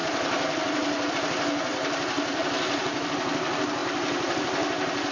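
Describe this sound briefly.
Small stationary petrol engine running steadily, driving a soybean-cracking mill by belt as boiled soybeans are ground, with water running into the hopper. The sound is an even hum with no changes.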